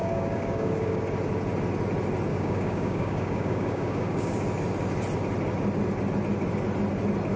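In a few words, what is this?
diesel locomotive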